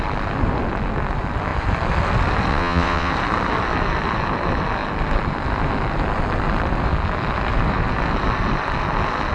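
Steady rushing roar of wind, with the roar of four large Firefox stunt kites (3.3 m wingspan) flying in it, and wind buffeting the microphone.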